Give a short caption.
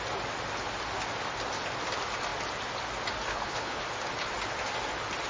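Steady rain falling: an even, unbroken hiss with faint ticks of single drops scattered through it.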